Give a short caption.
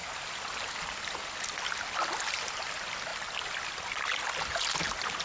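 River current rippling and splashing steadily around a sit-on-top kayak.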